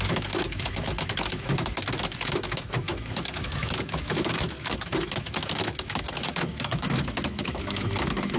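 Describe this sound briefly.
Hailstones about an inch across pelting a car's windshield and body, heard from inside the car: a dense, continuous clatter of hits, hard enough to crack the windshield.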